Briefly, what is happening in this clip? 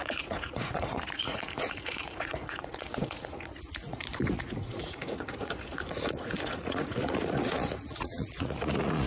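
A pug chewing a chicken nugget, many irregular bites and chews.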